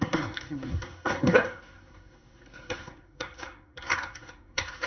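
Small tools and objects clattering and knocking on a workbench as they are moved about in a search for a comb. The knocks are short and sharp, the loudest about one and a half seconds in.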